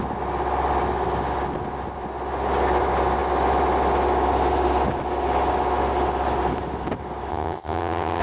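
Steady hum of an idling vehicle engine, with several constant tones over a rushing background.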